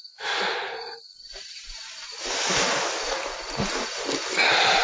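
Bedding and clothes rustling as someone sits up in bed, in several soft swishes: a short one near the start, then a longer stretch that is loudest near the end.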